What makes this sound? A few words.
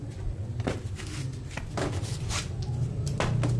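pigeon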